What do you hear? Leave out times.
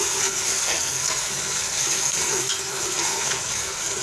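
Chopped tomatoes and green chillies sizzling in hot ghee with browned onions in a steel pot, stirred with a metal ladle that clinks against the pot a few times.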